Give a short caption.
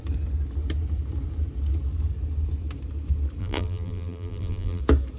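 Wood fire crackling in the Snorkel hot tub's stove.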